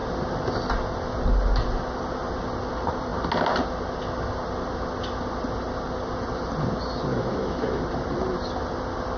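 Steady hum of room noise, like a fan, with a low thump about one and a half seconds in and a sharp knock about three and a half seconds in, plus a few faint ticks.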